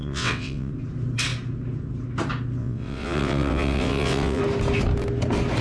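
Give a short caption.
Small hex drivers and metal shock parts clicking and clattering as the shocks are unbolted from a Losi 8ight nitro RC buggy. A steady low hum runs underneath.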